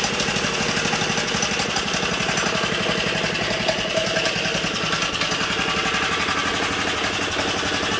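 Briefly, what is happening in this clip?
A Tecumseh HS-50 single-cylinder four-stroke engine on a mini bike, running steadily.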